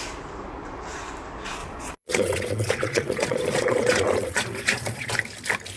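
Water splashing and sloshing in a stainless steel bowl in a kitchen sink as fresh peanut plants, roots and pods still on, are swished by hand to rinse off the soil. It comes in quick, irregular splashes after a brief break about one and a half seconds in; before that there is only a faint steady hiss.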